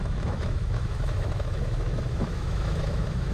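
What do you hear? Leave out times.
Motorcycle running under way, with heavy wind rumble on the microphone.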